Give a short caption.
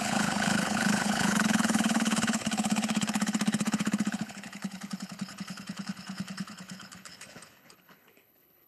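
Small diesel engine on a homemade go-kart running loud and steady.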